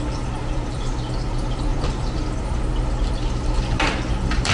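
Hand wire strippers clamping onto speaker wire and pulling the insulation off the end: a faint click about three and a half seconds in, then a short, sharp scraping snap about a second later. A steady low hum runs underneath.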